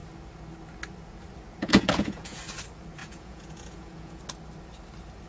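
Things being handled on a workbench: a brief clatter about one and a half seconds in, then a few light clicks, over a steady low hum.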